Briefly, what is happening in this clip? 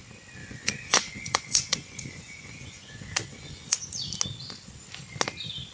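Wood campfire crackling with sharp, irregular pops.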